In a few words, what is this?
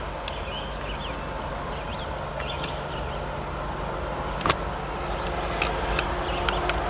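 freight train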